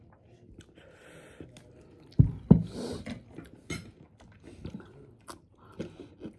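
A person eating rice biryani close up: wet chewing and mouth sounds, with a couple of sharp knocks about two seconds in and scattered small clicks.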